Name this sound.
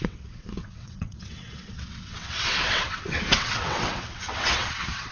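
breathing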